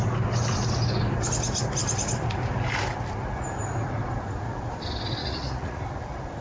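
Small birds chirping and trilling in short high phrases several times, over the low rumble of a diesel train that slowly fades away as it recedes.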